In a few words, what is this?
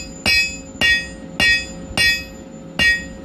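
hammer and anvil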